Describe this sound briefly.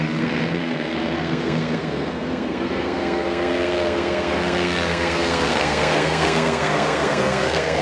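Four racing quad bikes' engines running hard together on a dirt speedway track, a continuous loud engine din whose pitch keeps rising and falling as the riders throttle on and off.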